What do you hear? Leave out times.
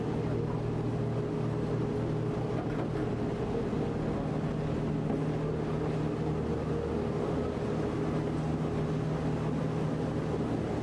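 Railcar M.340's engine running steadily, heard from on board as the car travels along the track. It is a constant low hum with a noisy rumble over it.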